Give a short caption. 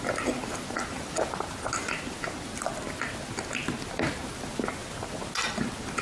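Close-miked mouth sounds of eating a pink berry-chocolate ice cream bar: soft bites into the frozen bar, lip smacks and chewing, a steady run of small sharp clicks.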